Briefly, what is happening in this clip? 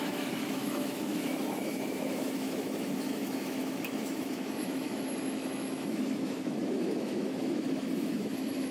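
Hydraulic excavator's engine running steadily, with a constant low hum and no change in speed.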